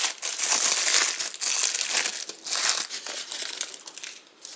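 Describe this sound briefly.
Thin plastic bag crinkling and rustling as hands pull it open inside a styrofoam box, in a long busy stretch after a few short rustles.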